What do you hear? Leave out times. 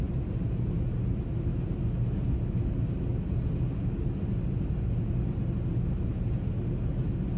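Airbus A380 cabin noise: a steady, even low rumble of engines and airflow heard from a passenger seat in the cabin.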